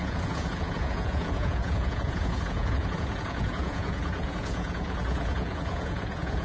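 A steady low engine rumble, running evenly without change.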